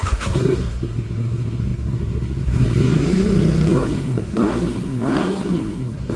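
2024 Aprilia RS 660's parallel-twin engine on a cold start, through its SC-Project stock exhaust with the dB killer baffle removed. It catches at once and settles to idle. About three seconds in comes one longer rev, then three short throttle blips.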